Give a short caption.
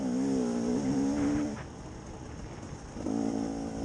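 KTM EXC 300 two-stroke enduro motorcycle engine under riding load, its revs rising and falling again and again with the throttle.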